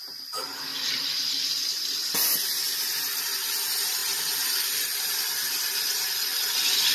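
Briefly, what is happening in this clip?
SodaStream carbonator forcing CO2 gas into a small bottle of syrup drink: a steady hissing fizz that starts suddenly.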